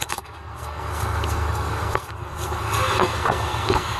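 Fiberglass mat being handled and cut with scissors: a few sharp snips and clicks over a steady low hum.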